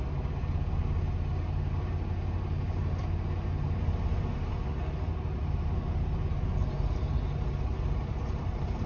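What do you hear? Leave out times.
Semi-truck engine and cab noise, heard from inside the cab as the truck rolls slowly: a steady low rumble.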